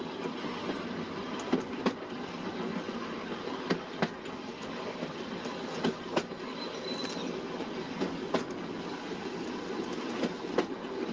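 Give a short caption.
Furka cogwheel steam train running along rack-rail track: a steady rumble from the moving train.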